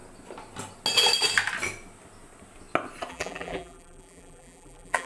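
Stainless-steel bowl and mixer-grinder jar clattering and clinking as mango pieces are tipped into the jar, with a ringing metallic rattle about a second in, then a few sharp knocks.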